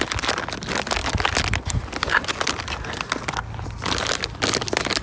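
Plastic wrapping on a pack of firecrackers crinkling and tearing as it is handled and opened, a dense run of irregular sharp crackles.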